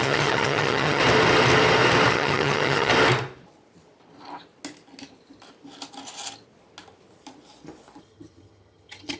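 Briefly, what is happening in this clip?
Easymaxx compact sewing machine stitching.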